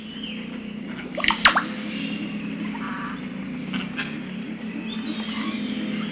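Birds calling over a steady, low pulsing background chorus, with a few sharp, loud notes about a second in.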